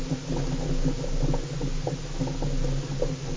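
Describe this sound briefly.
A flock of rock pigeons cooing together, a continuous low, pulsing coo with overlapping voices.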